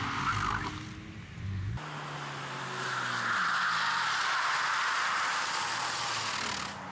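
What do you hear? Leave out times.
A succession of rally cars driven hard round a tarmac circuit, their engines revving up and falling back through gear changes.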